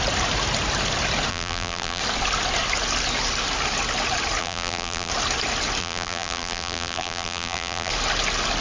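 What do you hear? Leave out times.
Steady rush of running water from a small stream, even throughout with a few faint ticks.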